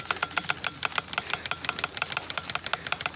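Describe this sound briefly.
Stiff flaps fixed on the front fork and rear frame of a kids' Strider balance bike, slapping against the turning spokes of both wheels in a rapid, even clatter. It is the old clothespin-and-playing-card trick, meant to sound like a motorcycle engine.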